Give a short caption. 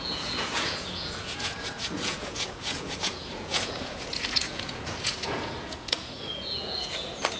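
Scattered sharp clicks and taps with cloth rustling as a rag wipes over the engine mount and subframe.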